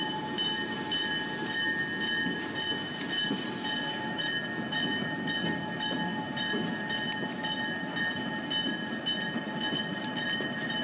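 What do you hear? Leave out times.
Train in motion, its wheels clicking over the rail joints in a steady, regular rhythm, with a steady high whine over the running rumble.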